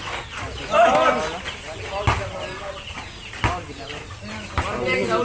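Basketball bouncing on a packed-dirt court: a few separate thumps. They sound among clucking calls and voices, the loudest a short burst of calls about half a second in.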